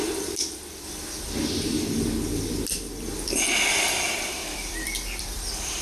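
Two sharp clicks a little over two seconds apart, over a low steady hum.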